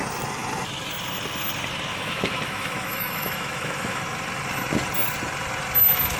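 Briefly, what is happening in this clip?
A 4WD ute's engine running at low revs as it crawls slowly over loose rocks, with a few sharp knocks of tyres and body on rock.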